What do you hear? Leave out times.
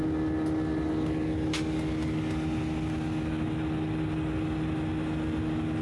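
Airbus A319 jet engines heard from inside the passenger cabin during the climb: a loud, steady roar with a hum.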